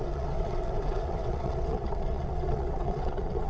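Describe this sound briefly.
Wind rushing over a bike-mounted action camera's microphone, with a steady hum from a track bike's tyres and fixed-gear drivetrain running on the wooden velodrome boards.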